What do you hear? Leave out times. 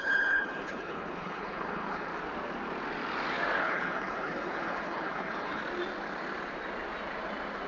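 Busy street traffic: engines and tyres running, with car and motorbike horns honking several times.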